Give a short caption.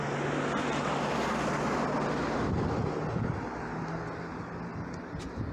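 A car driving past on the street: a steady engine hum.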